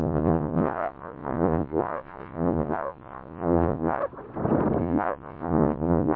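Rushing air buffeting the microphone of a camera riding on a model rocket in flight, coming in irregular loud gusts.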